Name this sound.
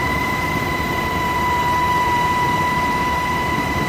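aircraft engine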